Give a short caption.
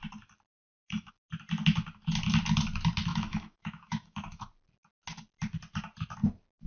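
Typing on a computer keyboard, quiet runs of quick keystrokes broken by short pauses.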